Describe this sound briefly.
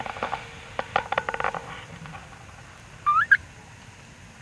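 An animal calling: a rapid stuttering run of short pitched calls.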